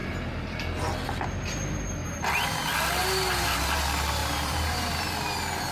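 Corded electric drill, clamped into a homemade mini lathe rig, running: it gets louder about two seconds in, and its motor whine then slowly falls in pitch.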